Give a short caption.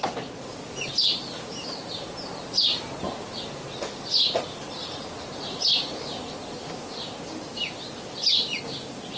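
House finches chirping at the nest while the parents feed the nestlings.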